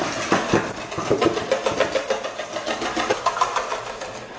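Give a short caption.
Wire whisk beating egg whites in a stainless steel bowl.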